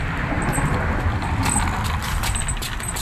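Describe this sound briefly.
Scattered light clicks and taps of a plastic toy car being handled and rolled along a ledge.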